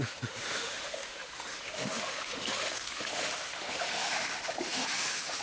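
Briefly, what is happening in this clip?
Water splashing and trickling as a waterlogged car tyre is hauled out of shallow lake water and carried by a man wading in chest waders, water running off the tyre and sloshing around his legs.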